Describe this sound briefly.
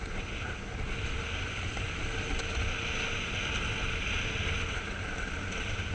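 Iceboard gliding fast over clear lake ice.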